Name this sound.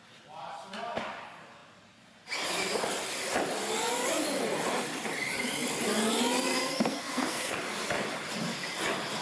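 RC truck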